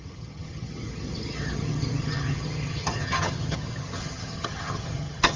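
Goat blood fry sizzling in a wide aluminium kadai while a metal ladle stirs it, with sharp clinks and scrapes of the ladle against the pan, the loudest about five seconds in. A steady low hum runs underneath.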